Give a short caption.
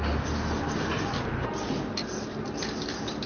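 Aerosol spray paint can hissing as paint is sprayed onto a wall, in a run of short and longer bursts with brief breaks between strokes.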